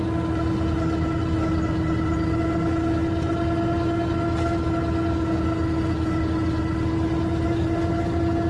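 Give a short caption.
IMT 533 tractor running steadily under load, driving a Panex AGM flail mulcher that is cutting grass. A constant whine at one pitch, with overtones, sits over the engine's rumble.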